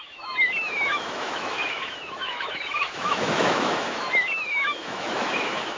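Small waves washing on a bay shore, swelling and easing, with scattered high chirps over them. It starts suddenly and fades out near the end.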